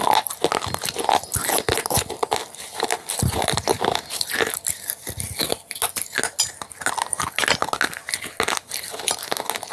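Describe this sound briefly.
Pieces of baked clay pot being bitten and chewed close to the mouth: dense, irregular crunching and crackling with no pause.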